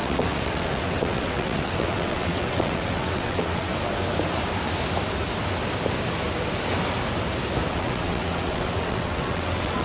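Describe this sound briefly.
Crickets chirping.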